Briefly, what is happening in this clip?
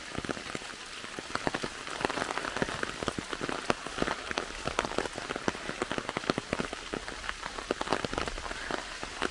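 Rain falling through a forest.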